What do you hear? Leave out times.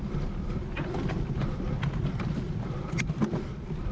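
Mountain bike ridden along a dirt forest trail: a steady rumble of tyres on the ground, with scattered clicks, knocks and rattles as the bike goes over bumps.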